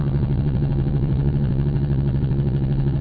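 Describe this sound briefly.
Aquarium pump humming steadily, a low, even mechanical drone.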